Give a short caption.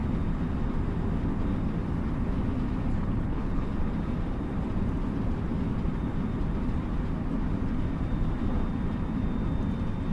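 Running noise inside a JR West 223 series 2000 subseries electric train's motor car, which has a Mitsubishi IGBT VVVF drive: a steady rumble of the wheels and running gear as it runs along. A faint high whine comes and goes over the rumble.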